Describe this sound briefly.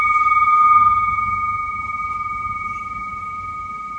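A struck bell rings out with one clear high tone and a fainter higher overtone, slowly fading.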